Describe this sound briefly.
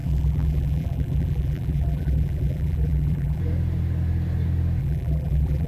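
Idling engine's steady low drone, heard from inside a truck cab.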